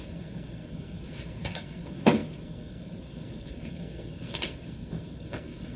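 Cardboard box crinkling and tearing in short, scattered bursts as a husky puppy bites and pulls at it, the loudest about two seconds in. A steady low hum runs underneath.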